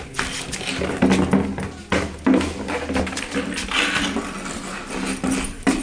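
Labrador puppy biting and pushing an empty plastic bottle across a hard floor: an irregular run of crinkles, clicks and knocks from the thin plastic.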